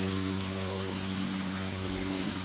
Bluff View, Glencoe, Missouri, USA - Bluff View
Symphony of cicadas, wind blowing through the trees, airplanes and murmurs